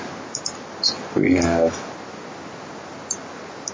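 Computer mouse button clicking a handful of times, short sharp clicks spread out with uneven gaps, the first one the loudest, as the mouse is used to hand-draw with an on-screen drawing tool.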